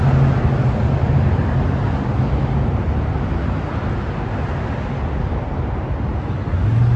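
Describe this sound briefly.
Road traffic noise.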